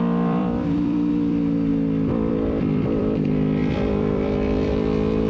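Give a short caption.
Kawasaki Ninja 400 parallel-twin engine under race throttle, climbing in pitch and dropping sharply at a string of quick upshifts.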